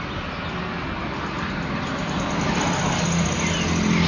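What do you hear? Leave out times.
A vehicle engine running steadily close by, with other vehicles going past on the road; two pass-bys swell and fade.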